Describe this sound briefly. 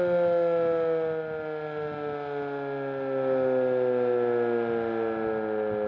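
Sentry 7V8-B outdoor warning siren sounding its daily noon blast.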